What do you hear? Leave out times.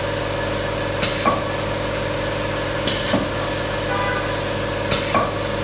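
Semi-automatic coffee valve applicator machine running: a steady hum from its vibration-plate valve feeder.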